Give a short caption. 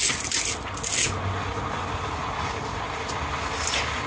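Sublimation transfer paper being peeled off a freshly heat-pressed polyester shirt.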